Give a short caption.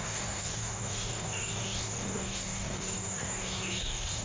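Insects trilling in a continuous high-pitched drone, with many short chirps over it and a low steady hum underneath.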